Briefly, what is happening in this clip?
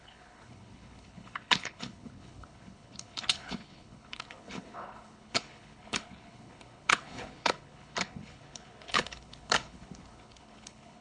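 Slime being squeezed and stretched by hand, giving irregular sharp clicks, pops and crackles.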